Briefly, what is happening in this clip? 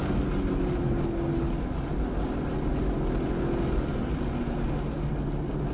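Chevrolet V8 performance car's engine heard from on board at speed on a track: three long full-throttle pulls rising in pitch, with the engine easing off between them as the car slows for corners, over wind and tyre noise.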